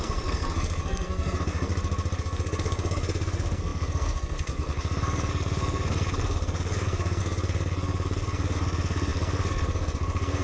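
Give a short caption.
Royal Enfield Bullet 350's single-cylinder four-stroke engine running steadily while the bike is ridden over a rough, rocky dirt trail, its low, even firing beat carrying throughout.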